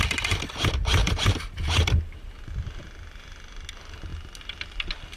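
Airsoft rifles firing rapid strings of shots, a fast run of sharp clicks. The firing breaks off about two seconds in and starts up again near the end.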